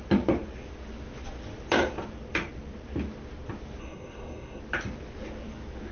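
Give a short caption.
A scattering of sharp clicks and taps from handling and fitting the plastic parts of a baby toilet seat lock.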